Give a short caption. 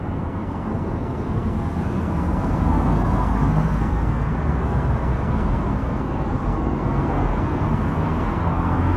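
Road traffic on the N309 passing one vehicle after another, a rumble and tyre noise that swells and fades.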